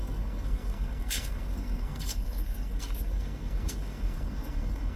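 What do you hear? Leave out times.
A car driving along a road, with a steady low rumble of engine and road noise heard from inside the moving vehicle.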